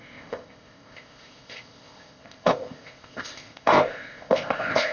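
Two sharp knocks, then water spraying in quick hissing bursts over a painted metal typewriter lid for the last second and a half, rinsing off the cleaner.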